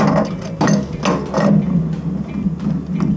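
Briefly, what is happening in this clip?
Steel pipe wrench being set and pulled on a fitting of a Weil-McLain CGi 4 boiler's relief valve piping, loosening it for a new relief valve: a series of sharp metallic clicks and knocks.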